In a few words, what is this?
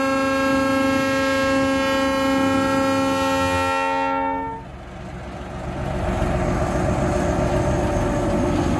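locomotive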